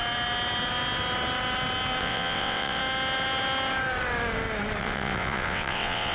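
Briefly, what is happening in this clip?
IAME X30 125cc two-stroke kart engine at racing speed, its revs climbing along the straights and falling off into the corners.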